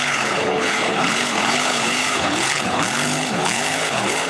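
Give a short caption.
Mega truck engine revving hard over and over as it races through the dirt course.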